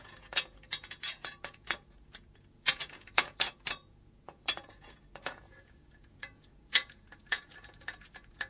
Metal rattling
A rattling sound of metal against metal. Can be used for equipment in movement, I used it for soldiers carrying metal weapons.
gear, weapons, movement, rattle, rattling, hitting, equipment